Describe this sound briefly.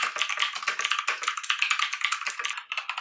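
Geek GK64 mechanical keyboard with clicky, tactile Gateron Blue switches being typed on. First come separate short clusters of keystrokes with silent pauses between them.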